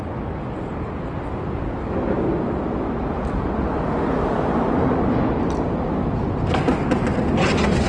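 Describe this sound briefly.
Steady outdoor city noise of road traffic with wind on the microphone, broken by a few short knocks and clacks.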